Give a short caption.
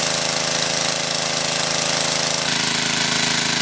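A small engine running steadily at a constant speed, with a rapid, even chugging.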